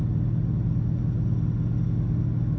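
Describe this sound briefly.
Tugboat's diesel engines running steadily as it pushes a barge, a continuous low drone with a faint steady high whine above it.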